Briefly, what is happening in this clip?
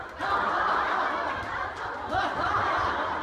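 A group of people laughing together, many voices overlapping continuously.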